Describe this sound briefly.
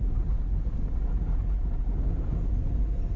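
A car driving: steady low rumble of engine and road noise.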